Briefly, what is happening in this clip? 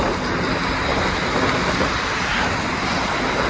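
Inline skate wheels rolling on wet asphalt, a steady noisy hiss and rumble, with wind rushing over the microphone.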